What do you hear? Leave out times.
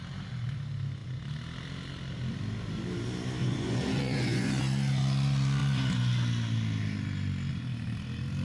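ATV (quad bike) engine running as it is ridden around, its pitch rising and falling again and again with the throttle.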